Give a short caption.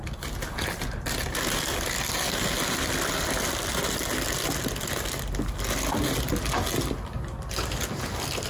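Plastic zip bags crinkling and rustling as hands dig through a plastic tote of bagged loose action figures. There are a few sharper knocks.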